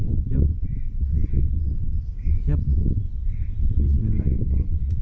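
Whistling ducks calling, short calls recurring every half second or so, over a loud low rumble.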